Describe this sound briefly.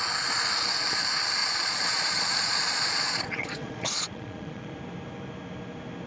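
Air hissing out of an open vent valve on a hot water system's pump pipework, the sign of a system heavily air-locked.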